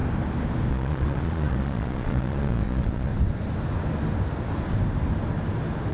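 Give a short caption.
Steady rumble of street traffic, with wind blowing on the microphone.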